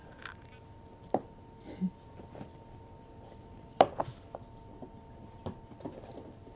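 Scattered light knocks and taps, the loudest about four seconds in, over a faint steady electrical hum.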